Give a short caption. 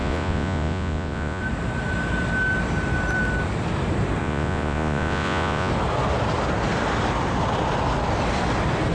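Steady outdoor noise of wind, water and distant traffic.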